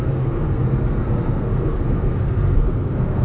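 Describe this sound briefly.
Ford Focus ST225's turbocharged five-cylinder engine and tyres heard from inside the cabin while cruising on an open road: a steady low drone.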